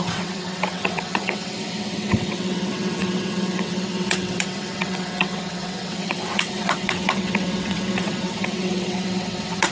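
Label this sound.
cordless drill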